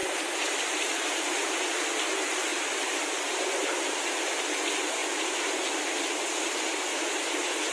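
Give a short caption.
Heavy rain pouring down steadily on water-covered ground, an even hiss that does not let up.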